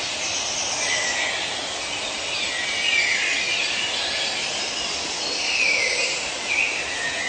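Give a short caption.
Wild birds calling.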